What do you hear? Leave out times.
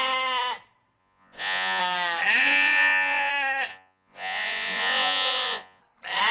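Sheep bleating over and over, in runs of two or three bleats broken by short silences.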